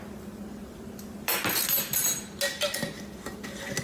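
A measuring spoon clinking and tapping against a container rim as dried oregano is spooned into a crock pot: two quick runs of sharp clinks, the first about one and a half seconds in, the second just under three seconds in.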